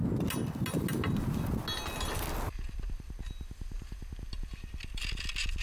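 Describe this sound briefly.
Concrete roof tiles scraping and clacking against each other as they are levered and pulled down into place with a metal flat bar.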